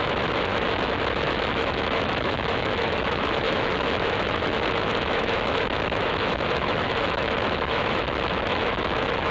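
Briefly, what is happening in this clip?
Loud, steady wind rushing over the microphone of a camera carried on a bicycle descending a mountain road at speed, with a faint steady hum underneath.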